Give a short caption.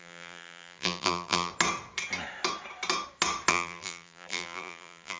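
Hammer rapidly tapping a steel punch set against a valve seat in a cast-iron cylinder head, trying to knock the ground-thin seat loose.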